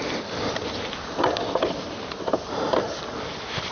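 A few faint, separate clicks and light knocks from a loose motorcycle rear wheel being shifted and lined up by hand under the swingarm.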